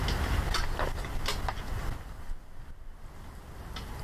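Low, steady rumble of wind buffeting an outdoor microphone, with several short clicks and rustles in the first two seconds.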